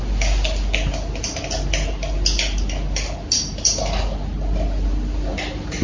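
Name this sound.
clicks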